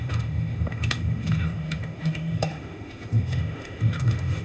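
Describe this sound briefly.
Metal spoons and forks clinking and scraping faintly against ceramic plates and bowls as people eat, in scattered light clicks over a low hum.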